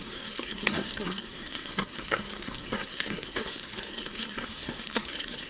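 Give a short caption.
Oxy-acetylene torch flame hissing steadily while fusion-welding steel sheet with a steel filler rod, with frequent irregular crackles as the molten weld throws sparks.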